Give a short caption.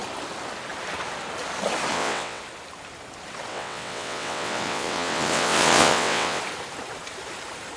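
Ocean waves washing in: a steady wash of surf with three bigger waves that swell up and fade away.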